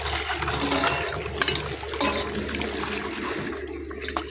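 Water running from a tap and splashing as something is washed under it, with a few short knocks over a steady low hum.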